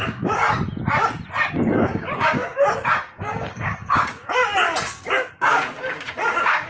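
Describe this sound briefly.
Dogs barking over and over, in short barks following one another in quick succession.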